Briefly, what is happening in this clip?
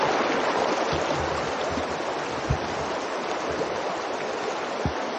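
Muddy floodwater running through a riverbed.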